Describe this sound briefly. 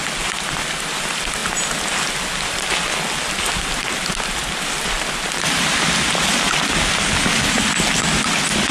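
Rain falling.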